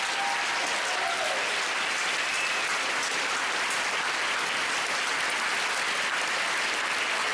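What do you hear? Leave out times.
A large theatre audience applauding, steady and sustained.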